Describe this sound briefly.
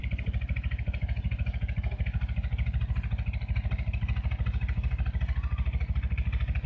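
An engine running steadily at idle, with a fast, even beat.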